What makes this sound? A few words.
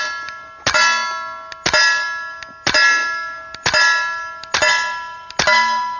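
pistol and steel target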